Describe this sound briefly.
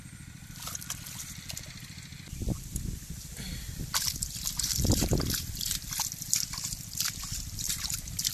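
Shallow muddy water trickling and sloshing, with three louder splashes and many small crackling drips, over a steady low rumble.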